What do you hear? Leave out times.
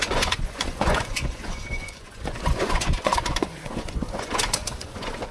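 Hitway BK10S folding fat-tyre e-bike going down a rough, rocky trail: many quick knocks and rattles from the bike jolting over stones, over a steady low rumble of tyres and wind.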